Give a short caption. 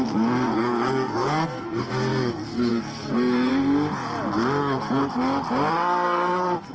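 Rally car engines driven hard, their pitch climbing under full throttle and dropping at gear changes and lifts.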